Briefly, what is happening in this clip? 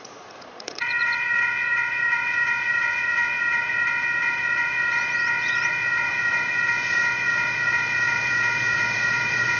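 A railroad grade-crossing bell rings steadily over the growing rumble of approaching Union Pacific diesel locomotives.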